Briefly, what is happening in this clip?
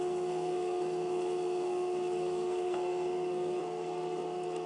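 Diced spam and green onion sizzling in oil in a frying pan, stirred and scraped with a spatula.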